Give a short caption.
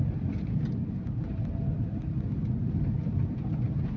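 Steady engine and road rumble heard from inside a moving vehicle.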